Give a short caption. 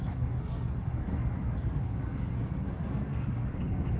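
Open-air ambience.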